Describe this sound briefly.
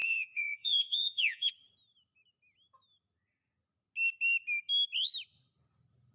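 Oriental magpie-robin (kacer) singing.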